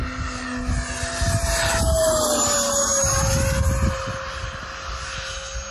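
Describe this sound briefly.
Freewing MiG-21 RC jet's 80 mm electric ducted fan, driven by an E-flite 2000kv inrunner, whining as it makes a fast pass.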